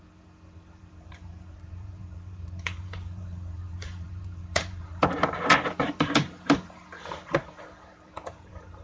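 Scattered sharp clicks and knocks over a steady low hum, with a dense flurry of them about four and a half to six and a half seconds in.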